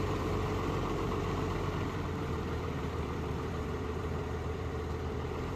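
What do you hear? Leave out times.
Ford F800 dump truck's engine idling steadily.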